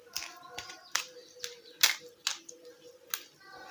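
Metal spoon pressing and scraping grated lemon pulp against a plastic mesh sieve to strain out the juice: a run of sharp, irregular clicks and taps, roughly two a second.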